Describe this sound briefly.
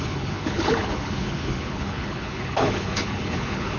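Steady low rumble.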